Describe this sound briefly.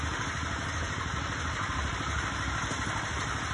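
Small gasoline engine of a tow-behind concrete mixer running steadily at idle, mixing concrete, with a faint clatter.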